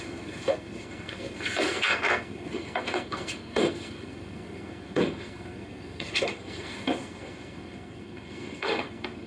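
Hollow plastic knocks and clunks of a Kärcher KNT 4 shop vacuum's body being handled and shifted about on its swivel castor wheels, motor off; a dozen or so separate knocks, the sharpest about three and a half seconds in.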